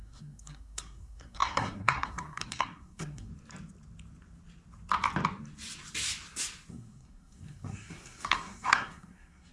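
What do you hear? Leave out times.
Hand tools and chainsaw parts clicking and knocking against each other and a sheet-metal workbench during hands-on reassembly of the carburetor area, in scattered irregular strikes, a few louder ones, over a low steady hum.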